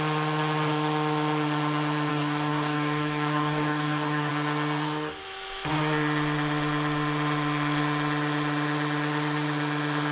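Cordless hammer drill in hammer mode boring a 6 mm hole into breeze block with a masonry bit, running at a steady pitch. It stops for a moment about halfway, then eases off with a few knocks near the end before running again briefly.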